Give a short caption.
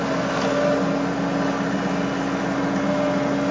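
1980 Case 1845 skid-steer loader's engine running steadily under load while the loader pushes over a tree.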